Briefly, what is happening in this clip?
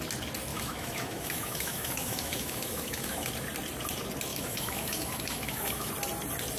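Choir imitating rain with tongue clicks and finger snaps.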